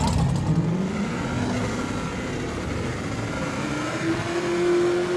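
Drag racing car engines revving at the starting line, the pitch climbing in the first second and again from about four seconds in, then held high.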